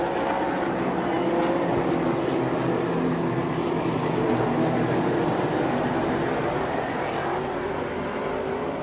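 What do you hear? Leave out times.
A field of Super Late Model stock cars racing on a short oval track, their V8 engines running hard.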